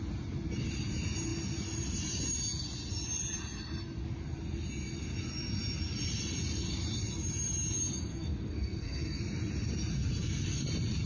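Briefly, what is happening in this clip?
Empty oil tank cars of a freight train rolling past: a steady low rumble of wheels on rail, with high-pitched wheel squeal coming and going.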